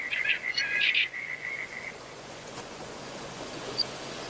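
Wetland ambience: a high, pulsing animal trill, loudest in its first second, stops about two seconds in, leaving a soft background hiss with a few faint, short high chirps.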